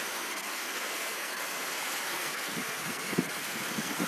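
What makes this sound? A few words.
rain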